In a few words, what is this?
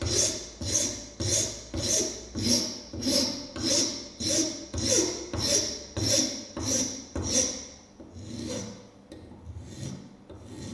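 file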